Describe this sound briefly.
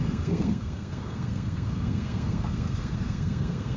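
Motor scooter engine idling as a steady low rumble.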